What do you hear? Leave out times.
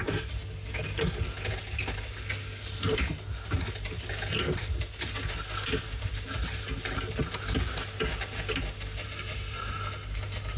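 Hand tools clicking and tapping against a metal brake caliper at irregular intervals.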